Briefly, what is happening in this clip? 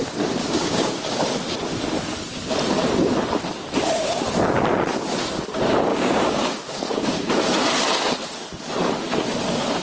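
Wind buffeting the microphone during a fast descent through deep powder snow, mixed with the rushing hiss of sliding over snow.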